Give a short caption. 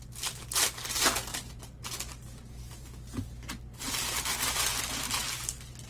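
Foil trading-card packs being torn open and crinkled by hand, in many short crackles.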